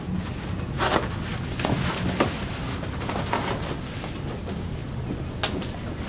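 Clothing rustling and small knocks as a person gets dressed, over a low steady room hum. There are about five brief rustles and clicks, and the sharpest comes near the end.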